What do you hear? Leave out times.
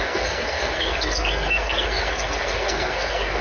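Songbirds chirping, many short high calls scattered throughout, over a steady rush of flowing river water.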